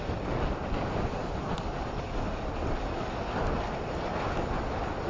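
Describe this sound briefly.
Wind rushing over the camera's microphone while skiing downhill, mixed with the skis running over packed snow. A steady noise that swells and eases.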